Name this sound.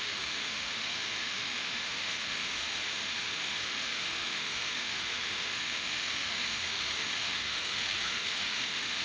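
machinery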